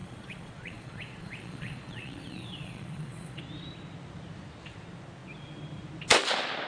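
A single .17 HMR shot from a single-shot 12-gauge shotgun fitted with a rifled .17 HMR adapter barrel: one sharp crack about six seconds in that rings off in echo over about a second. Before the shot, small birds chirp with quick falling calls.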